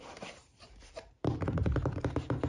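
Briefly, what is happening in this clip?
Cardboard shipping box being torn and opened.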